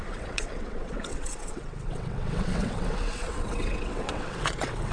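Wind on the microphone and water slapping against a trolling fishing boat's hull, a steady low rumble, with a few short sharp clicks about half a second in, just after one second, and twice near the end.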